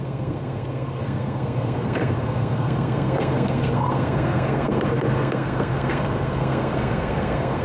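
A hive tool prying at wooden beehive frames, with the frames clicking and knocking as they are shifted in the box; there are a few scattered clicks and then a quick cluster about four and a half seconds in. A steady low hum sounds throughout.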